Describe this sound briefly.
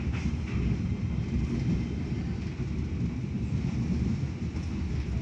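Moving passenger train carriage heard from inside: a steady running rumble of wheels on rails, with scattered sharp clacks as the wheels pass over rail joints.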